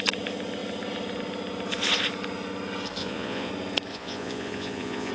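A motor running with a steady low hum. A short hiss comes about two seconds in, with a few sharp clicks.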